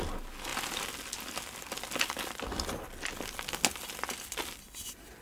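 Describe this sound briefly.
Blocks of gym chalk crunching and crumbling: irregular crisp crunches and crackles.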